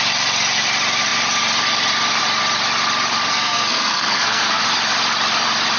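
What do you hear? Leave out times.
Seco Starjet ride-on mower tractor's engine running steadily with a thin whine on top.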